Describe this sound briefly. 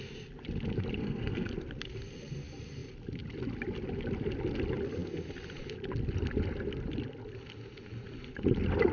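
Scuba regulator exhaust bubbles heard underwater.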